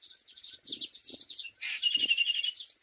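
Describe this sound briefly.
Nestlings in the nest giving repeated short, high begging chirps.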